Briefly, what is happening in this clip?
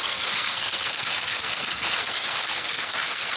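Heavy hailstorm: hailstones and rain pelting a road and walls, a dense, steady hiss made of countless small impacts.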